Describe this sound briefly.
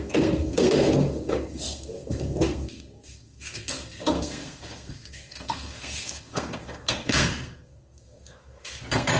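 Irregular metallic clicks, knocks and rattles of the transit bolts being worked loose and pulled from the back of a Midea front-load washing machine. These shipping bolts have to come out before use, or the machine vibrates and runs noisy.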